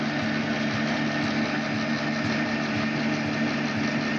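Stationary diesel engine with a large flywheel running steadily, driving a belt-driven flour mill, with a low beat under a steady mechanical din.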